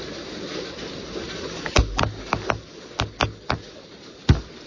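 Hailstones striking the house during a severe hailstorm: about seven sharp knocks in under two seconds, then one more knock near the end, over the steady noise of heavy rain.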